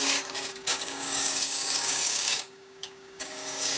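Wood lathe turning while a gouge cuts the spinning workpiece: long stretches of rough cutting noise over a steady motor hum, with a short break in the cut about three seconds in where only the hum remains.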